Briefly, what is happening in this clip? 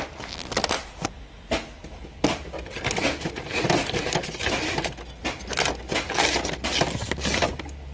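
Paper rustling and scraping, with irregular clicks of handling, as a sheet is loaded and pushed into a printer's paper feed.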